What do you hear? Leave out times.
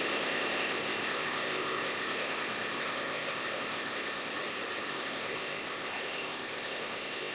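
Handheld hair dryer blowing steadily, a continuous rush of air with a faint steady whine in it.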